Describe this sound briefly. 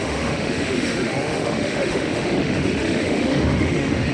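Freight cars rolling past at close range: a steady, loud rumble of steel wheels on the rails with repeated clacks as the wheels pass over the rail joints.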